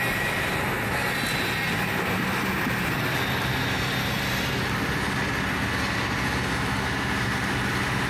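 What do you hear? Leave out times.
Heavy diesel earthmoving machinery running continuously under load, its engine note shifting as it works.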